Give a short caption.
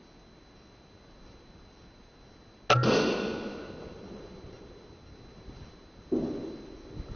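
A single sharp shot from an Air Arms S510 Ultimate Sporter .177 PCP air rifle.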